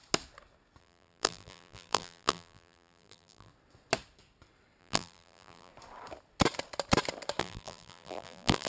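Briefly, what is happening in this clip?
Paintball markers firing: irregular sharp pops, some single shots and some quick strings.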